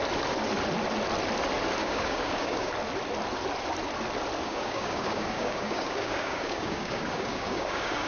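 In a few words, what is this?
stream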